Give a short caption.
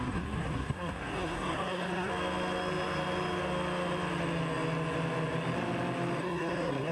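DJI Phantom quadcopter's motors and propellers whining steadily, heard close up from the GoPro mounted on the drone.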